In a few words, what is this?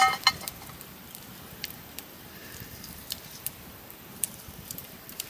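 clinking objects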